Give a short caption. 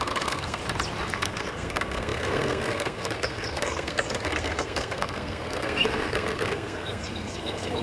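Fingertips and nails scratching and rubbing on a trampoline's mesh safety net: soft, continuous scratchy texture with many small crackles. A few faint bird chirps sound now and then.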